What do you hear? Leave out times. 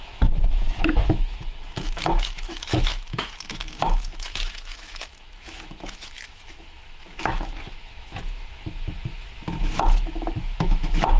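Pork fat sizzling in a cast iron pan on a wood stove, with frequent sharp pops and crackles.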